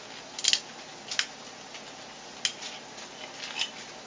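Four short, sharp clicks spread across a few seconds, the first a quick little cluster, over a faint steady background hiss.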